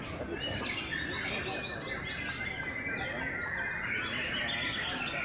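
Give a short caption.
White-rumped shamas singing, several birds at once: a dense, continuous tangle of fast whistles, chirps and sweeping notes.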